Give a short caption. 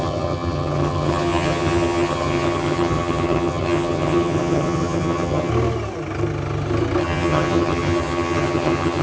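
JCB 3DX backhoe loader's four-cylinder diesel engine working, its revs rising and falling.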